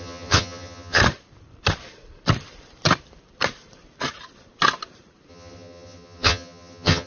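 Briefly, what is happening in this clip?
Hand hoe chopping repeatedly into dry, hard soil.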